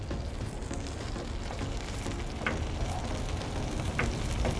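Ribeye steak sizzling on a hot Blackstone flat-top griddle, a steady crackling hiss broken by a few sharp pops.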